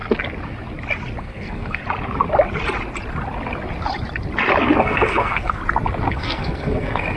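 Kayak paddle strokes dipping and splashing in the water beside an inflatable tandem kayak, over a steady rush of water and wind. The splashing grows louder about four and a half seconds in.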